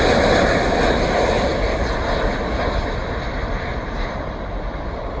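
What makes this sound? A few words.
jet airliner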